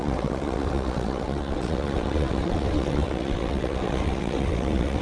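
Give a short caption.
Wind buffeting the microphone on a ferry's open deck, over the low rumble of the ship under way.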